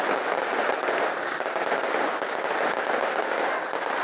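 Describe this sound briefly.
Fireworks display: a dense, continuous barrage of crackling and popping bursts.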